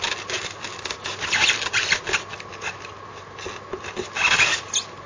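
A die-cast model truck being worked out of a fitted styrofoam packaging tray: foam and model rubbing and scraping, with small clicks, in a few short bouts.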